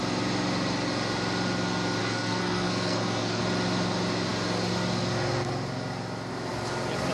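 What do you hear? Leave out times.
Prochem Legend SE truckmount carpet-cleaning machine running steadily.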